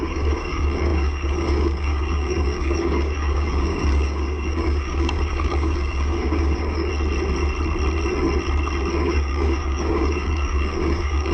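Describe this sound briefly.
Mountain bike descending a gravel and rocky trail at speed: wind buffets the handlebar-mounted camera's microphone with a heavy low rumble, over tyres crunching on stones and the bike rattling.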